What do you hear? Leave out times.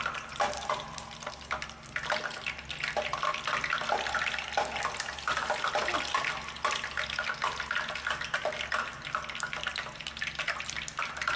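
Prawn crackers deep-frying in hot oil in a pan.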